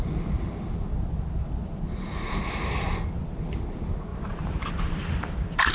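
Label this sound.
breathing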